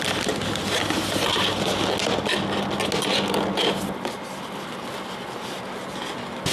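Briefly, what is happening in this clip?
Paper and plastic packaging crinkling and rustling in irregular bursts as scones are packed by hand into boxes.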